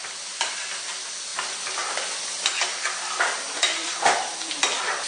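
A perforated steel ladle stirring a thin, watery curry in an aluminium pressure cooker, with irregular clinks and scrapes against the pot over a steady hiss. Water has just been added to thin the gravy before pressure cooking.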